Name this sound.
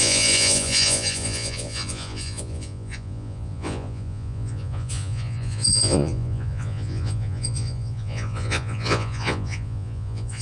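dog kibble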